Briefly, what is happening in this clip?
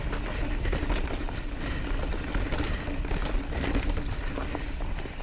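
Nukeproof Scout 275 hardtail mountain bike riding fast downhill on a dirt trail: wind rushing over the microphone with tyre noise, and the bike knocking and rattling over bumps.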